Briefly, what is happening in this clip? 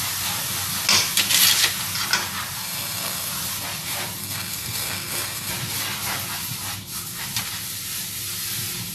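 Metal spoon scraping and clinking against a stainless steel bowl as a wet chicken and shrimp mixture is scooped out and dropped in portions onto parchment paper on a baking tray. There are several sharp clinks.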